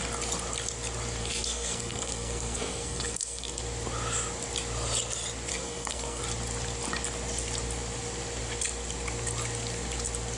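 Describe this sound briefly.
Eating sounds: a plastic spoon clinking and scraping in a ceramic mug of hot soup, with wet mouth sounds and slurps, in scattered short clicks over a steady low hum.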